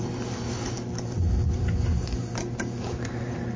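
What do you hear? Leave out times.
Small metallic clicks and taps of a hex key turning bolts into a hydraulic directional valve on a waterjet intensifier manifold, as the bolts are run in by hand before torquing.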